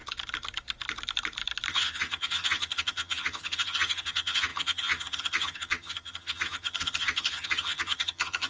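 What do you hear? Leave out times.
Continuous fast typing on a mechanical keyboard with lubed Ergo Clear tactile switches on an aluminium plate in a UTD 360c case, with GMK keycaps.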